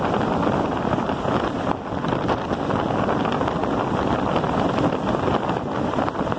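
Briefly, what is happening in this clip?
Steady wind rush on the microphone of a camera riding on a moving electric bike, with tyre noise crackling over loose gravel road underneath.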